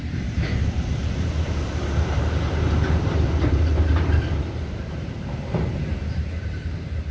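Heavy gravel-hauling dump truck driving past, its low engine rumble building to a peak about halfway through and then fading, with a few brief knocks.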